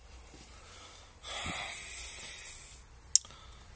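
A person breathing out close to the microphone over a low steady hum, then a single sharp click.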